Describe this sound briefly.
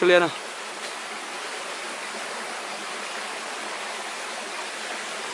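Stream water running, a steady, even hiss that does not change.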